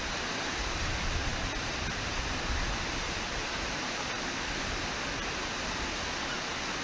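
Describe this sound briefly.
Steady rush of the Brooks River flowing fast over its shallows.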